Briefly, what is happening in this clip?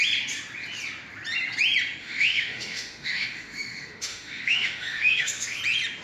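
Cockatiels calling.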